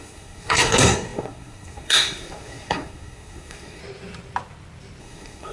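Handling noise of green-and-yellow earth sleeving and copper wires being worked at a metal back box: a short rattling clatter about half a second in, then a sharp click and a few smaller clicks.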